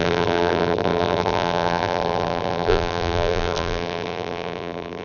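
A vehicle engine running with a steady hum, fading out near the end. A short voice is heard about two and a half seconds in.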